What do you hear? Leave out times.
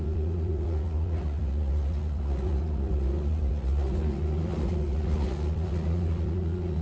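Passenger-cabin sound of a 2007 Orion VII hybrid-electric transit bus running: a steady low rumble with a humming tone above it that cuts in and out and edges up in pitch at times. A few brief rushes of noise come through.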